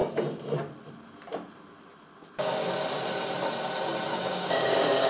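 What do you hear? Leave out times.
Workshop tool noise: a few irregular knocks and scrapes.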